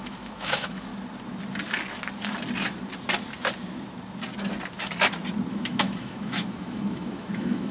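Scattered light clicks and taps of thin metal being handled: the aluminium flexible chimney duct and the riveted hinged door of a 5-litre beer-keg wood stove, the door swung open near the end.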